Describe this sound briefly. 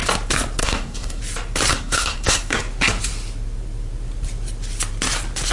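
A deck of tarot cards being shuffled by hand: runs of quick, light card clicks in four bursts, separated by short pauses.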